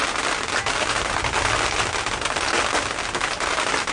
workum, het zool: marina, berth h - the city, the country & me: marina, aboard a sailing yacht
thunderstorm in the distance, rain hits the tarp and stops
the city, the country & me: june 29, 2011
Workum, The Netherlands, June 2011